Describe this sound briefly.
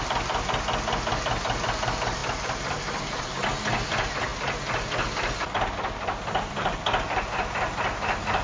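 Tractor engine running steadily, with a fast, even firing pulse and a low rumble.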